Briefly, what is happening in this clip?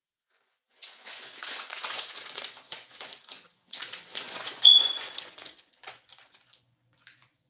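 A person eating noodles close to a phone microphone.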